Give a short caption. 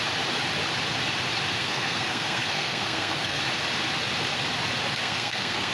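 Steady, even watery hiss from a small rocky stream's surroundings.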